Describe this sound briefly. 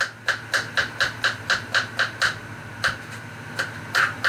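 Knife chopping on a cutting board: sharp, irregular knocks.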